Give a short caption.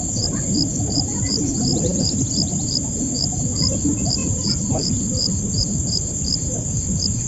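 Insects chirping, typical of crickets: a steady high trill with an even, fast pulse over a low background rumble.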